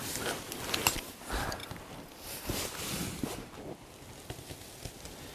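A stuck paddle being worked free in shallow water beside a small boat: irregular swishes and splashes of water with a sharp knock about half a second in, quieter over the last couple of seconds.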